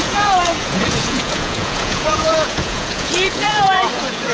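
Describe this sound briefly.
Whitewater rapids rushing around an inflatable raft as paddles dig into the water.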